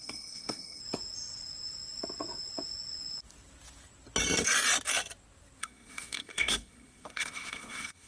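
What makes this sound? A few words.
insects and utensils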